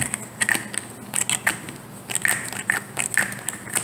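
Fingernails tapping and clicking on a plastic bottle: an irregular run of sharp, crisp clicks, about three or four a second.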